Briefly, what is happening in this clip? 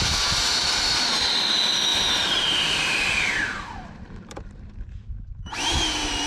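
90 mm electric ducted fan of a Black Widow F-18 RC jet on 12S power, whining at high power in two runs.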